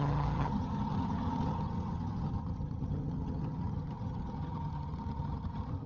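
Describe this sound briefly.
Engine of a small vehicle running as it drives along, a steady low drone whose pitch steps up and down a few times with changes in speed.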